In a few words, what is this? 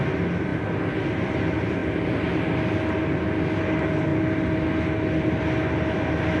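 agitator engine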